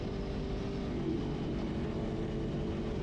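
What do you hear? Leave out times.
Sport motorcycle engine running at speed.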